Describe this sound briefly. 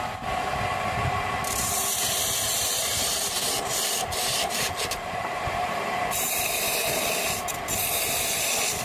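Wood lathe running steadily while a hand-held turning chisel cuts a spinning mahogany blank: a hissing scrape in long passes, broken by short pauses with only the lathe's hum.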